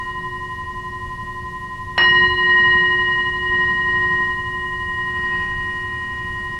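Hand-held metal singing bowl ringing, struck with a wooden mallet about one and a half seconds in, its hum and several higher overtones then slowly fading.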